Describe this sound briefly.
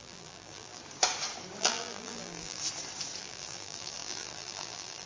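Thick spinach and urad dal simmering in a pan, with a steady sizzling hiss.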